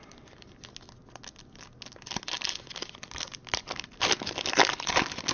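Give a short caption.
A foil trading-card pack is torn open and its wrapper crinkled as it is peeled off the cards.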